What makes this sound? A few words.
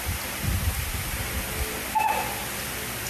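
monkey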